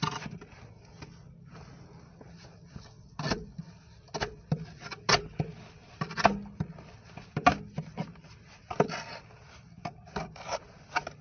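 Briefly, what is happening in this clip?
Gloved hands scraping and tugging at tree roots, leaves and mud at the bottom of a blocked manhole: irregular scrapes, rustles and sharp knocks. A faint steady low hum runs underneath.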